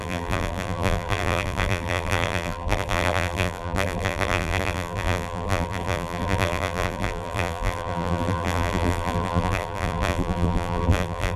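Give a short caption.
Steady rush of wind over the bike-mounted camera's microphone, mixed with road-bike tyres rolling on asphalt at around 50–58 km/h.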